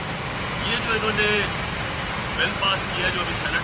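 A voice speaking in short stretches over a steady low rumble.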